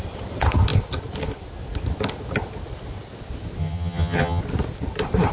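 A few sharp knocks and clicks of handling, the loudest about half a second in and several more close together near the end.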